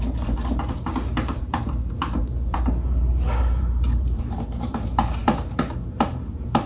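Irregular small clicks and taps of wiring being fitted into the screw terminals of plastic magnetic contactors, over a steady low hum.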